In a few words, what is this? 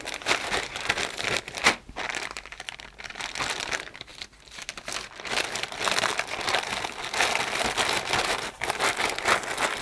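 plastic bag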